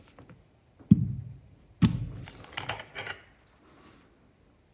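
Two dull knocks about a second apart, followed by a few lighter clicks: metal piston-assembly tools and engine parts being set down and handled on a workbench.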